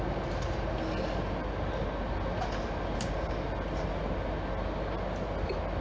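Electric suburban train running through an underground station: a steady rumble and hum with a few light clicks and knocks.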